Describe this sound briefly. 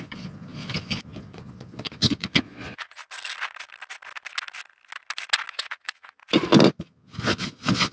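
Hand-held razor scraper scraping acetone-softened gunk off the edge of a plexiglass window, in short uneven scrapes.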